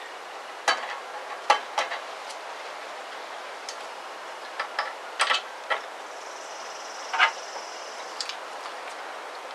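Scattered small metal clicks and taps as an Allen key and the hand tool work the bandsaw's upper blade guide blocks and their set screws, a few irregular ticks several seconds apart.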